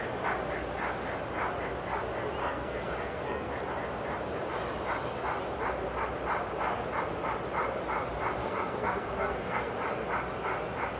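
Model steam locomotives #90 and #475 pulling a passenger train away, their sound units chuffing in an even rhythm of about three to four chuffs a second, over a steady background hum of hall noise.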